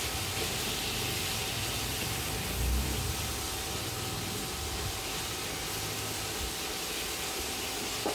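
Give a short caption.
Chayote and pork sizzling and simmering in a wok: a steady hiss.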